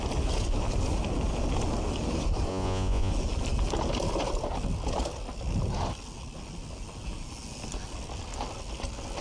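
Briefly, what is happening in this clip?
Mountain bike riding down a leaf-covered dirt trail: tyres rolling and crunching over dry leaves, with the bike's chain and parts rattling and clicking over bumps and wind buffeting the microphone.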